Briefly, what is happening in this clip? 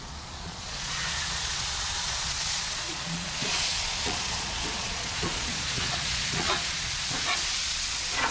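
Ground beef sizzling on a hot Blackstone flat-top griddle, a steady hiss. A metal tool taps and scrapes on the steel cooktop as it chops the meat into chunks.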